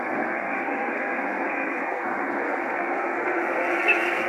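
Ground chili and shallot spice paste sizzling steadily in hot oil in a wok, being fried until fragrant, with a faint steady low hum underneath.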